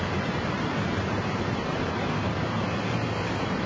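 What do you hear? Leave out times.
Dense traffic of hundreds of motor scooters: many small engines running together in a steady, even wash of sound, with no single vehicle standing out.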